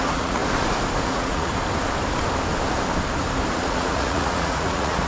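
Steady rush of turbulent white water churning where a municipal water-return outfall pours into the river, heard close up from a kayak sitting in the foam.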